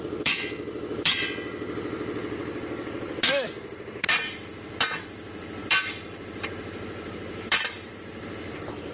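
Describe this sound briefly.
Air compressor running steadily while a dumper tyre is inflated toward 160 psi through a hose on its valve.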